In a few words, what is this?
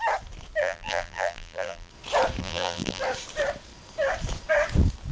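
hound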